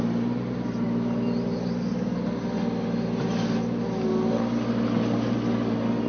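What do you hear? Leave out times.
Takeuchi mini excavator's diesel engine running steadily while its hydraulics work the bucket to push soil back into a trench.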